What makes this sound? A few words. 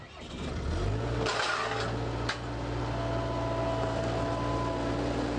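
skid-steer loader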